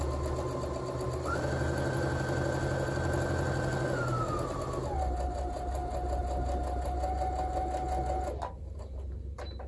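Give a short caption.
Brother sewing machine stitching a quarter-inch seam through pinned quilting fabric.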